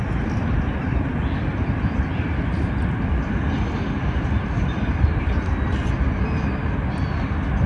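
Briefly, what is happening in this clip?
Open-air ambience.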